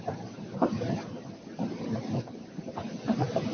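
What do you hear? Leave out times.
Boat running across the water: wind buffeting the microphone in uneven gusts over water rushing along the hull, with a faint steady motor hum underneath.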